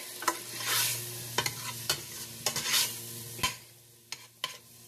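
Diced kielbasa sausage, pepperoni and mushrooms sizzling in oil in a stainless steel pot while a metal spoon stirs them, scraping and clicking against the pan many times. The sizzle drops quieter about four seconds in, with a few last clicks of the spoon.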